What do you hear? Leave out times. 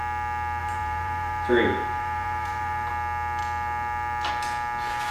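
Steady electrical mains hum made of several steady tones.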